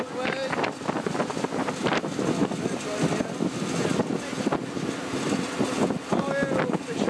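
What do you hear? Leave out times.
John Deere 2030 tractor engine running steadily as it tows a trailer along the road, with wind buffeting the microphone and people talking.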